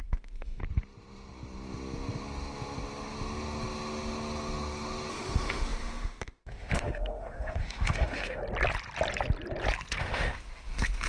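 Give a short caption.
Kawasaki STX1100 jet ski's three-cylinder two-stroke engine winding up as it pulls a water skier out of the water.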